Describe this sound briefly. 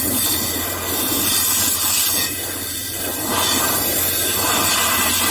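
Compressed air hissing in several pulses into the top of a Continental O-200 cylinder, blowing out carbon and reaming debris after the valve guide was reamed.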